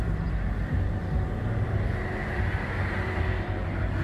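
Mercedes-AMG GT's twin-turbo V8 engine running at low revs as the car rolls slowly past.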